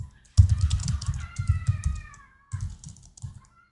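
Typing on a computer keyboard in a quick run of keystrokes. Over it, from about one and a half seconds in, a drawn-out pitched tone falls slowly for about a second, and a shorter tone comes near the end.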